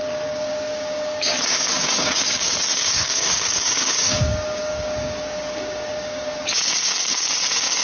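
MIG welder laying tack welds on steel flat bar: a crackling sizzle of about three seconds starting a second in, then a second one near the end, with a steady hum between them.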